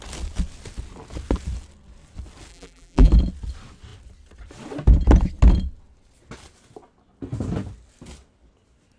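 Handling noise on a tabletop: a series of dull thuds and knocks with some rustling, the loudest a thud about two and a half seconds in and a quick run of three about four and a half seconds in.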